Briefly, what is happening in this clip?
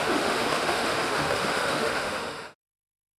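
Shallow mountain stream rushing over rocks.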